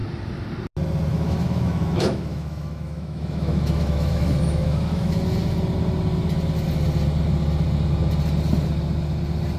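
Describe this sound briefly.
Hitachi Zaxis 200 excavator's diesel engine running steadily under digging load, with occasional short clanks.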